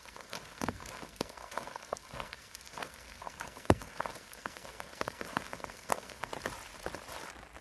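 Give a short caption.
Steady rain falling in a forest, with many sharp, close drip taps over a soft hiss.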